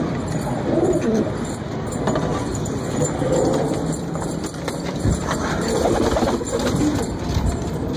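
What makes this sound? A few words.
pigeon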